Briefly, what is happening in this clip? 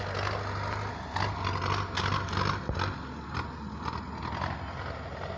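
Crinkling and rustling of a mud-caked plastic snack wrapper being handled.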